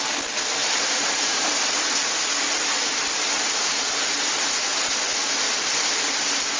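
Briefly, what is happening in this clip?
A running shower: a steady, even hiss of spraying water.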